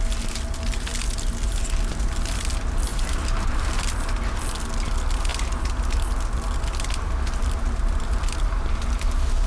sonopoetic path - broken maple tree
Maribor, Slovenia, 3 February